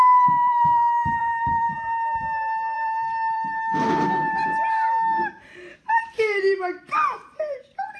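A person's high-pitched voice holds one long wail for about six seconds, its pitch easing down slightly, then breaks into short high-pitched cries and squeals. A brief rustle comes about four seconds in.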